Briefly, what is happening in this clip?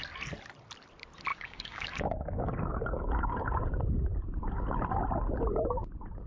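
Water splashing and dripping at the surface of a clear, shallow river as a trout is released by hand.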